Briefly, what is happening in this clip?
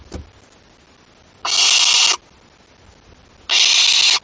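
Barn owl chicks giving their hissing 'snore' calls.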